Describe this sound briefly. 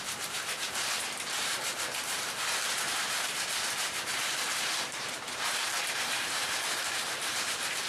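Plastic-gloved hands massaging hair dye through wet, dye-soaked hair at the roots: a continuous wet rubbing close to the microphone.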